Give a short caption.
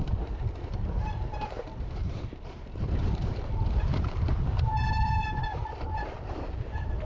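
Cyclocross bike riding over packed snow, with wind rumbling on the microphone and the tyres and bike running over the snow. A few brief high squeals cut through.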